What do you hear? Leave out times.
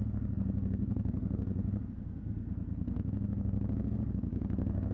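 Triumph Scrambler 1200 XC's parallel-twin engine running at low speed inside an underground car park. The engine note rises and falls a few times, with brief dips as the throttle is eased off.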